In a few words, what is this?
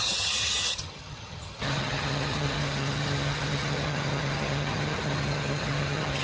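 lathe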